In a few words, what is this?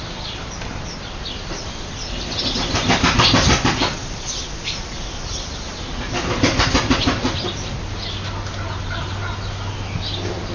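birds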